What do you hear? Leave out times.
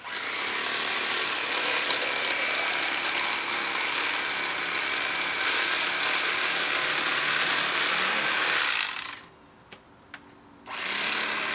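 Electric fillet knife running as it cuts through a walleye, a steady motor buzz.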